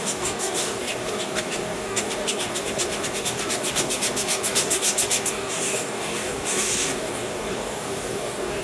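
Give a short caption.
Hand sanding a resin faux-ivory revolver grip panel with a sanding block.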